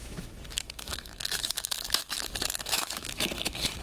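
A football trading-card pack's foil wrapper being torn open and crinkled: a dense, irregular crackling that starts about a second in.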